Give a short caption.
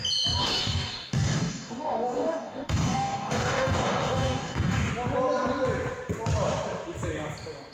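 Basketball bouncing and being dribbled on a hardwood gym floor, with rubber-soled sneakers squeaking in short high-pitched chirps as players cut and stop, and players' voices, all echoing in a large gym hall.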